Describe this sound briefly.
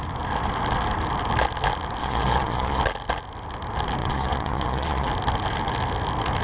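Fixed-gear bicycle rolling over pavement, with a steady rolling noise and frequent sharp clicks and rattles from the bike.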